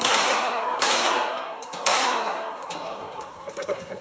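Glock 19C 9mm pistol firing three loud shots roughly a second apart, each ringing out and fading in the reverberant indoor range, followed by fainter sharp cracks.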